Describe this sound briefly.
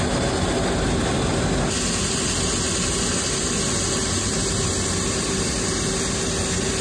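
Snack-factory machinery running: a continuous mechanical hum and hiss from mixers, a belt-driven extruder and conveyors, changing abruptly in tone several times.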